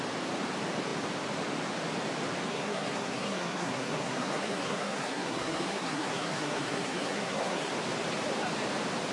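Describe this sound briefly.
Fast, steep mountain stream rushing over rocks where it pours into the rock, a steady, unbroken noise of fast-flowing water.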